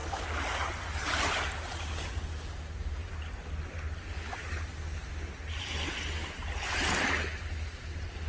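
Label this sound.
ocean waves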